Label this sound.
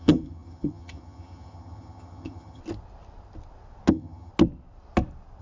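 axe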